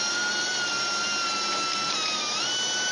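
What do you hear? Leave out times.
Metal lathe running while a large M45 tap cuts an internal thread. A steady cutting hiss sits over a high whine.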